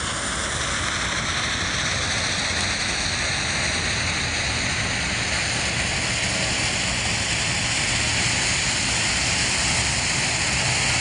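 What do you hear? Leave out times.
Kozy Kone cone fountain firework spraying sparks with a loud, steady hiss.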